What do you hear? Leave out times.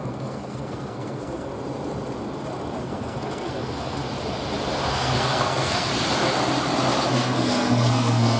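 Airbus A400M's four TP400-D6 turboprop engines at take-off power as the aircraft rolls and climbs away.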